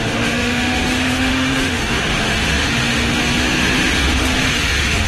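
Honda XR400R's single-cylinder four-stroke dirt bike engine running under way at steady revs. Its pitch dips briefly about one and a half seconds in and falls lower near the end.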